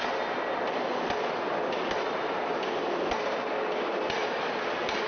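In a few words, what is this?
forging hammer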